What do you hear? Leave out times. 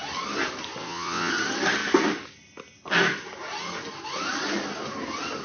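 Kyosho Mini-Z RC car's small rear-mounted electric motor whining, rising and falling in pitch again and again as the throttle is squeezed and let off around the corners.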